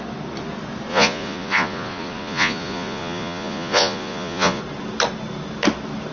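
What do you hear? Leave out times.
Clear slime, mixed with pink eyeshadow, making sharp clicking pops as fingers poke and press into it and release trapped air.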